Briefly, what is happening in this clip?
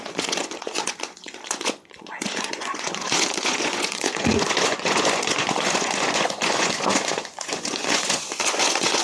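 Plastic snack bags crinkling and rattling, handled and shaken close to the microphone in a continuous crackle with short pauses.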